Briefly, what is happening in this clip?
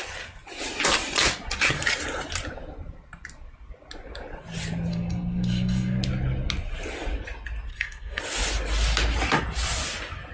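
Handling noises from an all-in-one PC and its hinged stand being moved on a padded workbench.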